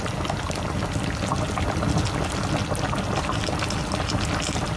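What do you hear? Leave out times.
Large pot of tuna-head broth boiling on the stove, a steady bubbling with many small scattered pops.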